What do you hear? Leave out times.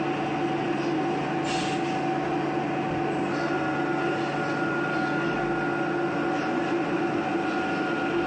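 XYZ 560HD CNC milling machine with a high-pitched spindle whine over a constant machine hum.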